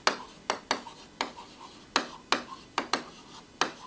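Handwriting on a whiteboard: a quick, irregular series of about a dozen sharp taps and short scrapes as each stroke is made.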